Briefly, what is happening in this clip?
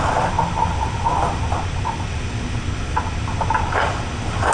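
A low steady hum.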